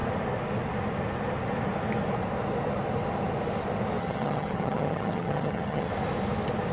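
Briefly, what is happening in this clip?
Steady mechanical running noise of a large military helicopter idling on the ground with its rotor turning, mixed with the idle of a nearby truck.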